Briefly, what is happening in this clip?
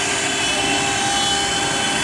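AccTek AKM-1325 CNC router engraving grooves in an MDF sheet. The spindle whines steadily over the rasping hiss of the bit cutting the board, and a few times its higher tones briefly fall away and return.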